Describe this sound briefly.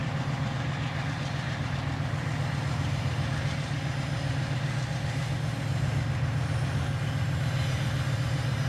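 Two diesel-electric freight locomotives approaching, their engines running with a steady deep drone that grows slightly louder as they come nearer.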